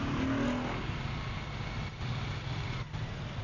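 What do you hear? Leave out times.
City road traffic: car engines running and vehicles passing close by, a steady low rumble.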